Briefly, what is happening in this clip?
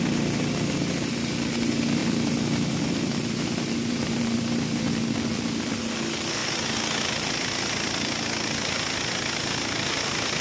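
Small single-cylinder petrol engine driving a belt-driven corn grinding mill, running steadily under load as it mills shelled corn kernels into meal.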